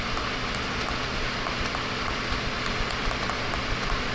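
A tablet stylus tapping and scratching on the screen during handwriting, making light, irregular clicks over a faint steady hum.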